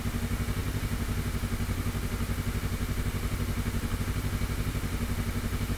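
Motorcycle engine idling steadily at a standstill, with an even, rapid pulse.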